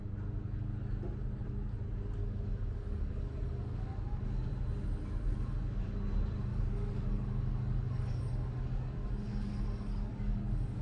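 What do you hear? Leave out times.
A large diesel truck engine idling with a steady low hum that grows louder, over street traffic.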